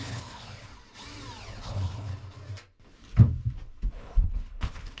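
Cordless drill boring a hole through a wooden cabin wall: the motor whines and winds down just after the start, then runs again with its pitch rising and falling. It stops a little past halfway, followed by several loud knocks and thumps.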